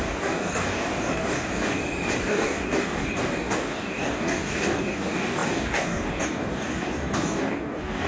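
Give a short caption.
R160 subway train running past close alongside in the tunnel, a loud steady rumble with the wheels clicking over rail joints.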